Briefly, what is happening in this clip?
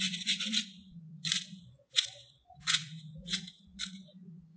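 Crispy crust of fried potato-and-cornstarch sticks crackling under the fingers.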